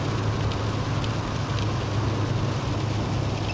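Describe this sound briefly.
Steady road noise inside a car cruising on an expressway: a constant low drone of engine and tyres under an even rush of wind and road noise.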